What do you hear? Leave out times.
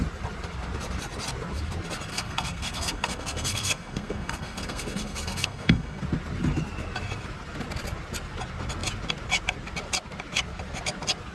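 A broad knife blade scraping along a thin bamboo strip in quick, repeated rasping strokes that come in bursts, with a few sharper knocks.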